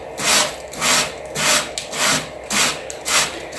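150-grit sandpaper on a sanding block rubbed back and forth along the edge of a wooden drawer front, in rhythmic strokes a little over two a second. The strokes are cutting through the overhanging decoupage paper to leave a clean edge.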